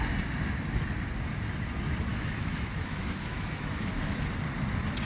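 Outdoor street ambience: a steady low rumble of road traffic mixed with wind on the microphone. The sound cuts out completely for a moment near the end.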